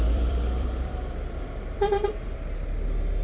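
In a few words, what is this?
truck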